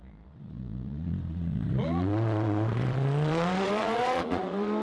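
Lamborghini Huracán's V10 engine accelerating hard away, its pitch climbing through the gears with a brief drop at each upshift and a sharp crack at the shift near the end.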